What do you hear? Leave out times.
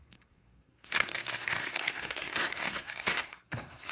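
Crinkling plastic snack-chip bag being handled.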